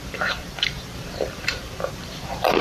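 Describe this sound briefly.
A person chewing crunchy food close to the microphone: irregular crunches.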